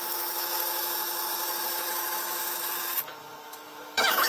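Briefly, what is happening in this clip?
Wood and hand tools being handled on a workbench: a string of sharp, irregular clicks and knocks.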